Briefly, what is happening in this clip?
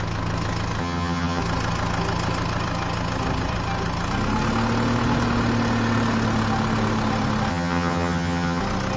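Diesel engine of a JCB backhoe loader running steadily.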